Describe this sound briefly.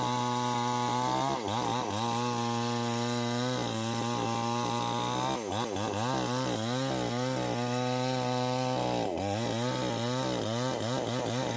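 Stihl two-stroke chainsaw cutting into a large sengon trunk.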